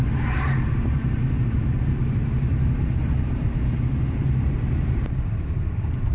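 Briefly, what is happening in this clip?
Volvo FH460 truck's inline-six diesel engine running steadily at cruising speed, heard from inside the cab as a continuous low drone with tyre and road noise.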